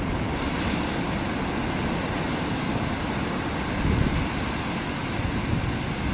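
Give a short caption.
Ocean surf breaking and washing, a steady rush with a low rumble of wind buffeting the microphone.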